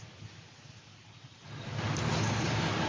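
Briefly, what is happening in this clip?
Small metal clicks and ticks as a clutch washer is turned on the splined clutch shaft to seat it in its step.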